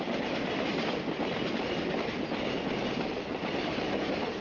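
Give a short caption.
Container freight train's wagons running past, a loud rumble with a steady clickety-clack of wheels over the rail joints.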